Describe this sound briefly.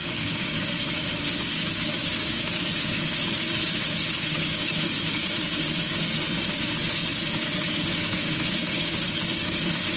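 Stuart Turner twin launch model steam engine running steadily on live steam, with a continuous hiss.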